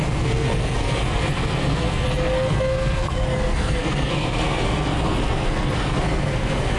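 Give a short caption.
Steady rushing airflow noise in a glider cockpit in flight. Over it.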